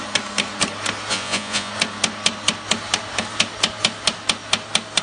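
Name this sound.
glass tapping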